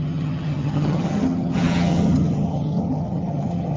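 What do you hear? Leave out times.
Chevrolet Corvette's V8 engine as the car drives past.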